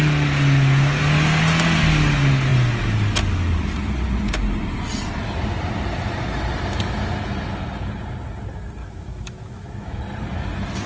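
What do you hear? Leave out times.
Volkswagen Passat B5 engine: a low rumble.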